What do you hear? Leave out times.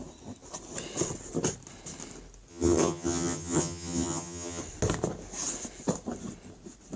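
Cardboard shipping box being handled and opened by hand: irregular scraping, rustling and sharp clicks and knocks as its packing tape is worked loose.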